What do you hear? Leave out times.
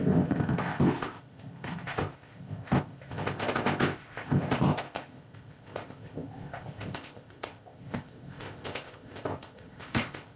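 Large clear latex balloon squeaking and rubbing as it is pressed and sat on, with fur brushing over it and scattered thumps and creaks.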